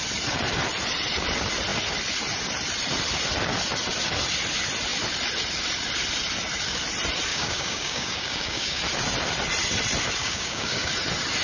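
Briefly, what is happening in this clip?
A handheld sandblasting gun blasting paint off a small metal toy part, giving a steady hiss of compressed air and grit with a few brief louder surges. The yellow paint is being stripped down to bare metal.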